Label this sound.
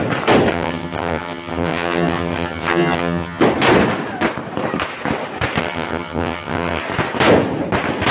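firecracker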